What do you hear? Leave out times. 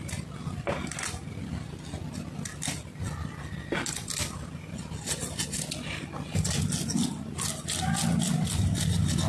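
Fish being cut by hand.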